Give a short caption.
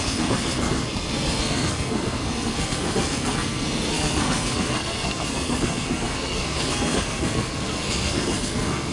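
Long container freight train passing at speed: the wagons' wheels rumble and clatter over the rail joints in a steady, repeating beat.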